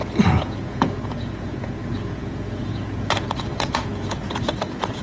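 Light clicks and taps of plastic coin tubes being handled while a serrated knife blade is worked at a tube's seal, with three close together about three to three and a half seconds in.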